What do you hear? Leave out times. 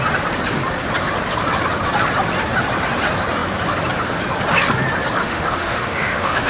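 A large flock of domestic chickens clucking and squawking continuously, with a rooster crowing now and then.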